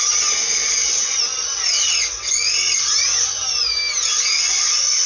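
The hydraulic drive of a scale RC excavator, a Huina 1592 body converted to hydraulics, whining steadily at a high pitch while the boom and bucket dig. In the middle, several whines bend up and down in pitch as the arm works.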